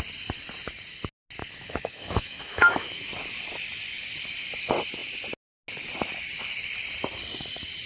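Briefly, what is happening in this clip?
Steady, high-pitched chorus of night insects, dense and unbroken, with scattered faint clicks and a couple of louder knocks. The sound cuts out completely for a moment several times.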